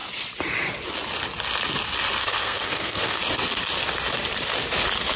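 Dry bamboo leaf litter rustling and crinkling faintly as a hand moves through it, getting a little louder near the end.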